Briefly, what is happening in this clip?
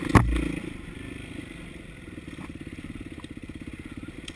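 Yamaha dirt bike engine revving up and dropping back in short throttle bursts over rocky ground, with clattering and knocks from the bike.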